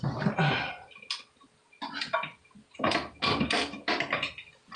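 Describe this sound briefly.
Vice grip turning a corroded, rusted toilet tank bolt loose: irregular small metallic clicks and taps of the tool slipping and biting on the nut.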